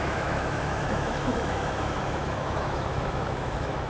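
Steady rumble of city street traffic, with engines running and no single vehicle standing out.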